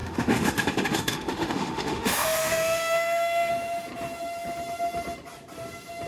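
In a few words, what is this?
steam whistle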